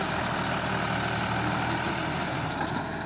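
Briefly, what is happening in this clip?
John Deere 5103S tractor's three-cylinder diesel running steadily under load as it pulls a round baler, with the baler's pickup and chamber clattering as they take in rice straw.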